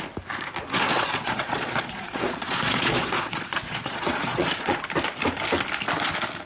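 A thin clear plastic bag crinkling and rustling as uncooked rice is poured into it from a bowl and the filled bag is handled and shaken, with many small clicks from the grains.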